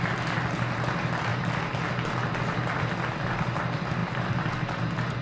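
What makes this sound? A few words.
applause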